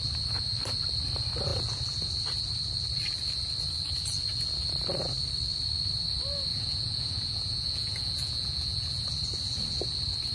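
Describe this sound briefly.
Insects droning in one steady high-pitched note over a low steady rumble, with a few faint clicks scattered through.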